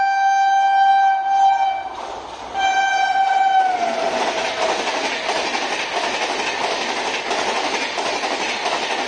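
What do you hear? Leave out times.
A WAP-7 electric locomotive and its double-decker coaches run past at high speed, with a steady rush of wheels on rail and light rhythmic clicking over rail joints. After a break, the locomotive's horn sounds one long blast that grows louder as the train approaches.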